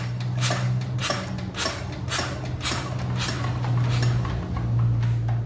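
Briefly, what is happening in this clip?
Dongfeng R175 single-cylinder diesel turned over by hand with its injector nozzle out.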